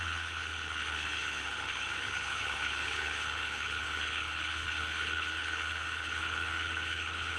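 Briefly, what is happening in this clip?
Paramotor engine and propeller running steadily in flight.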